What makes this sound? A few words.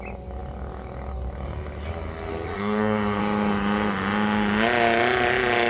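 boat engine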